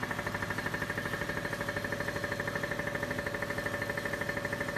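Woodworking machine line running idle on test, its motors and belt conveyor giving a steady hum with a rapid even pulsing, about ten beats a second, and a high steady tone over it.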